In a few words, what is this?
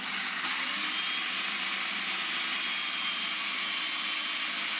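food processor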